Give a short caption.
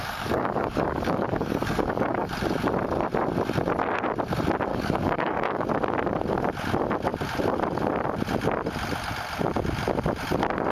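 Case 2090 tractor's diesel engine running steadily under load while pulling a field cultivator through the soil, with wind buffeting the microphone.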